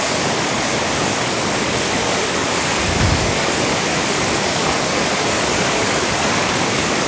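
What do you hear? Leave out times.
Fast, shallow river rushing over boulders and rapids.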